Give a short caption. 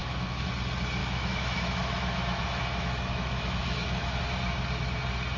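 Tractor engine running steadily as it pulls a rotary mower through grass and weeds, a low, even drone.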